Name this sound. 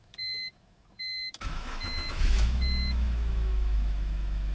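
car engine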